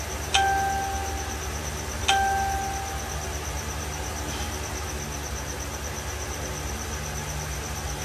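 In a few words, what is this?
chime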